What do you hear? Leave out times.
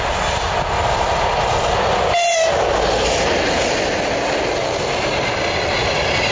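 A train running past on the track, a steady loud rumble and rush of wheels on rails.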